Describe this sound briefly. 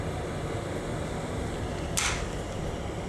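Fume extractor fan running steadily.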